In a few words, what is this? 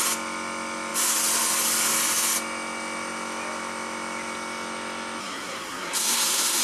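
spray gun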